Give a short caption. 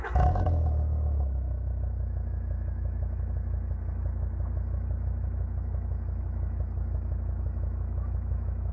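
A short beep.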